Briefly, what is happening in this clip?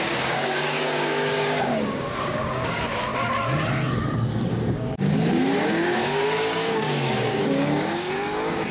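Drift cars sliding sideways with their tyres squealing, engines revving hard. The engine pitch swings up and down again and again as the throttle is worked through the slide.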